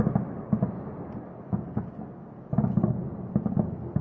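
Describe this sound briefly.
Air-defence gunfire over a city at night.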